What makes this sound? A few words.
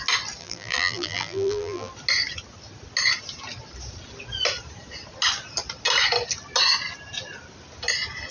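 cutlery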